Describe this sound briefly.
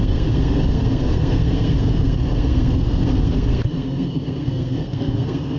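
Combine harvesting corn, heard from inside the cab: a steady engine and machine drone.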